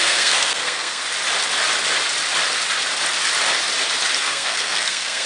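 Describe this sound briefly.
Raindrops pattering and crackling on a car's windscreen, heard from inside the car.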